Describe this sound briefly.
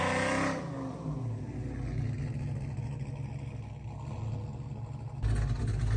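Chevrolet Silverado pickup's LS V8 engine revving as the truck pulls away and accelerates, rising and falling in pitch in about three runs, each breaking off abruptly.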